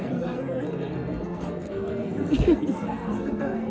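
Crowd chatter: many voices talking at once in a large hall, with one voice briefly louder about two and a half seconds in.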